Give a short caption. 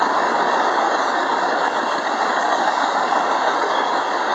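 Freight cars of a passing manifest train, boxcars and covered hoppers, rolling by at speed: a steady noise of steel wheels running on the rails.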